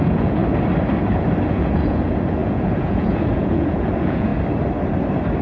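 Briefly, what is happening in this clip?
Union Pacific manifest freight train rolling past, a steady low rumble of freight cars on the rails.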